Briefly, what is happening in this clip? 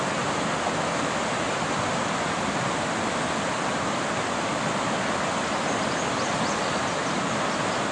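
Steady, even rushing noise with no gusts or breaks.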